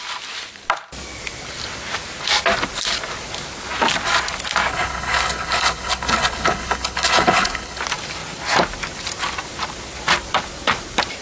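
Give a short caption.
Hatchet chopping into a wooden pole.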